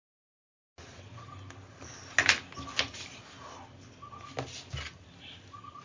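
Pine wood blocks and drawing tools being set down and handled on a hard tabletop: a few sharp knocks and taps, the loudest pair about two seconds in. Faint short high chirps repeat about every second and a half under it, after a second of dead silence at the start.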